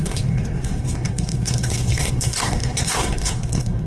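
Foil wrapper of a basketball trading-card pack crinkling and tearing open as it is handled, in irregular crackles that grow louder about two to three seconds in.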